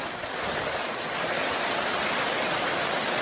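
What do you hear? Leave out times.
Torrential rain pouring down in a violent thunderstorm, a dense steady hiss that swells a little with the gusts.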